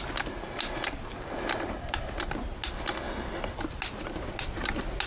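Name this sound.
dispensing gun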